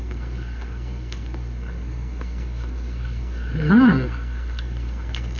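A person chewing a mouthful of air-fried cauliflower bite, crispy outside and soft inside: faint, wet mouth sounds over a steady low hum. About three and a half seconds in there is one short hummed 'mm'.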